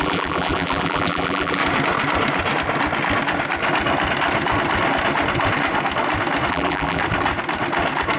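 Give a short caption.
Single-cylinder dompeng diesel engine running at a steady speed with a fast, even clatter.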